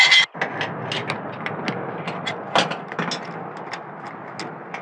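Scattered small clicks and ticks of hand tools and metal parts being worked while an ignition part is fitted to a Lifan 125cc motorcycle engine, over a low noisy background.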